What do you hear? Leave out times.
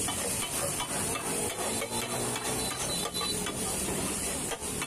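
Long metal utensil scraping and clattering against a large flat tawa griddle as bhaji is stirred in it, in quick irregular strokes over a steady sizzle of the steaming curry.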